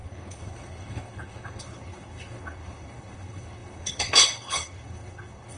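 Cutlery clinking against plates and dishes, with a quick cluster of sharp clinks nearly four and a half seconds in, over a low steady hum and a few faint ticks.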